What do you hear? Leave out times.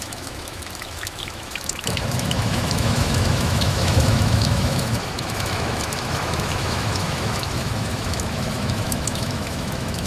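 Ocean surf breaking and washing among rocks on a stony shore, a steady rushing noise that changes abruptly in level and tone several times.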